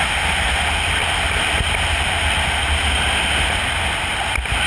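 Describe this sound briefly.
Wind rushing over a skydiver's head-mounted camera during parachute canopy flight.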